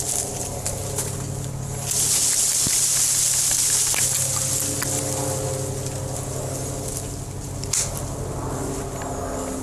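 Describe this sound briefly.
Japanese maple being pruned.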